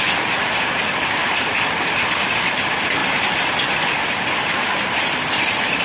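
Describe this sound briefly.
Heavy downpour of rain mixed with hail: a loud, steady hiss with a dense patter of small, sharp hailstone impacts throughout.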